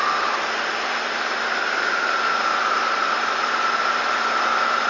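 Cessna 150's four-cylinder Continental O-200 engine and propeller droning steadily as heard inside the small cabin in flight, with a faint high whine that wavers slightly in pitch.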